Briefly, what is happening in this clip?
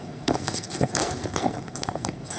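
Thin clear plastic card sleeve crinkling and rustling in the fingers as a chrome trading card is slid into it, in a run of short, sharp crackles.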